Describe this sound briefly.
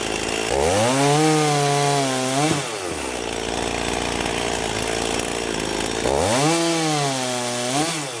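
Gasoline chainsaw cutting through logs held in a steel cutting jig.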